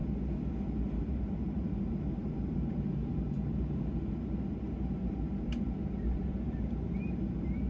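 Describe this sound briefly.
Cabin noise of a Boeing 737-700 taxiing slowly at idle, heard from a window seat beside the engine: a steady low hum of the CFM56 turbofan and air.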